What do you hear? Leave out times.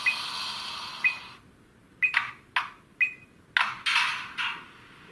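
Sound decoder of a PIKO H0 model EU07 electric locomotive playing its standstill sounds through the model's small speaker. A short falling run of tones comes first.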